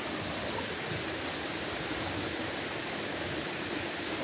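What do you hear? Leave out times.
Floodwater of a swollen creek rushing, a steady wash of noise.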